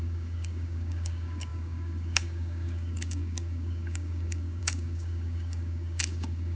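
Metal tweezers picking shell away from a hatching duck egg: a few faint, sharp clicks of tweezer tips on eggshell, spaced a couple of seconds apart, over a steady low hum.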